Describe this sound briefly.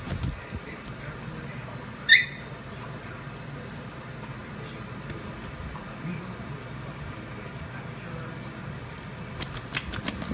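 Tap water running into a sink while a Congo African grey parrot bathes under it.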